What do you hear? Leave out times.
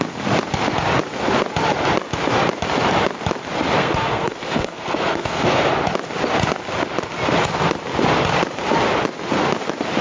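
Aerial fireworks shells bursting overhead in rapid succession, heard from close beneath the bursts.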